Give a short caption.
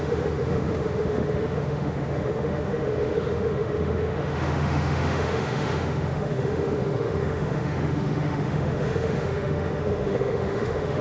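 Boat engine running steadily, a constant droning hum, under the hiss of water rushing past the hull.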